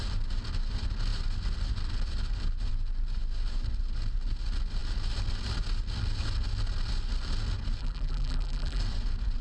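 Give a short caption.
Wind buffeting the microphone of a camera mounted on the trunk of a moving 2008 Hyundai Sonata: a steady low rumble over the car's road and tyre noise.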